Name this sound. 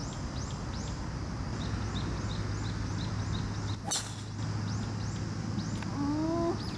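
golf shot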